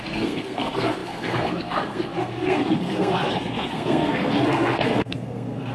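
Outdoor stone fountain splashing steadily, cutting off abruptly near the end.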